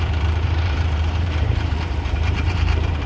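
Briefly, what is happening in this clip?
A boat engine running with a steady low hum, the yacht motoring in to its mooring.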